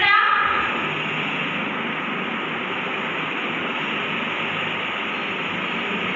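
Steady, even rushing noise with a low hum beneath it, unchanging throughout; a woman's voice trails off at the start and starts again near the end.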